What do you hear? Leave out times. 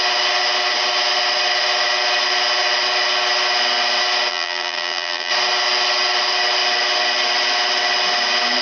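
Mini milling machine running with a small end mill side-cutting a slender brass part held in a rotary indexer. A steady, many-toned whine with the light cutting of the chips underneath.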